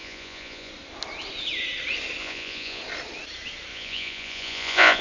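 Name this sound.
bird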